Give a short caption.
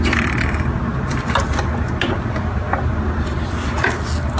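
Hands connecting a cable to a car battery terminal: a few scattered sharp clicks and taps.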